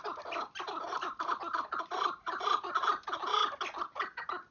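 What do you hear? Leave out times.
Chukar partridge calling: a continuous run of rapid clucking chuk notes that swells and fades in loudness.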